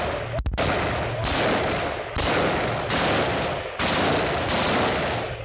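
A rifle fired in steady single shots, about one a second, each shot followed by a long rolling echo; the firing stops and the last echo dies away near the end.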